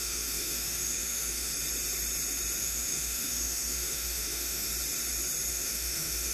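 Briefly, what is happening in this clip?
Brazing torch flame hissing steadily as copper refrigerant tubing is brazed.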